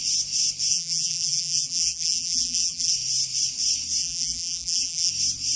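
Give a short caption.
A chorus of cicadas buzzing.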